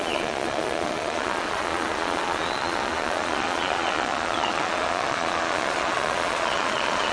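Steady rush of a shallow river flowing over a rocky bed, with a few faint, short, high chirps heard now and then.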